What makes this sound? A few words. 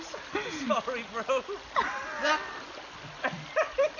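river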